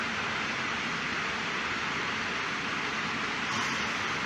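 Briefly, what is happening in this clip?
Perun BG-35/55 multi-saw edging machine starting up.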